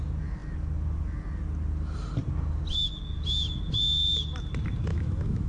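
Referee's whistle blown three times, two short blasts and then a longer one, signalling full time. A steady low rumble runs underneath, with a few sharp clicks near the end.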